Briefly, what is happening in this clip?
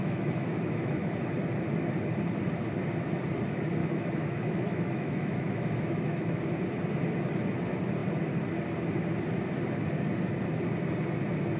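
Steady low rumble of a jet airliner's engines and airflow heard inside the passenger cabin during descent.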